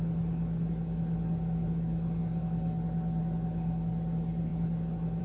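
Steady low electrical-sounding hum over faint even background hiss, with no distinct events.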